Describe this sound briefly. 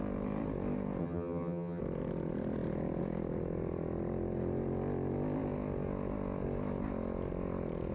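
Dirt bike engine running hard under the rider, its revs rising and falling continuously as the bike climbs a rough, rocky trail.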